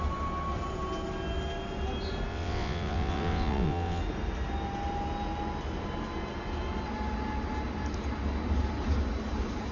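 Interior ride sound of a MAN Lion's City 18 E battery-electric articulated bus under way: a steady low rumble from road and tyres with the electric drive's whine on top, several thin tones slowly gliding up and down in pitch as the speed changes.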